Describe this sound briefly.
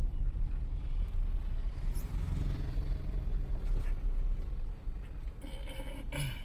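Steady low rumble of a car's engine and tyres heard from inside the cabin while driving.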